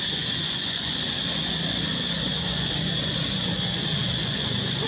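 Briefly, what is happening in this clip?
A steady, high-pitched insect chorus drones without a break, with a low rumble swelling underneath a couple of times.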